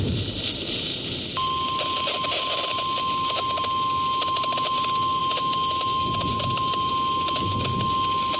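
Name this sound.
weather radio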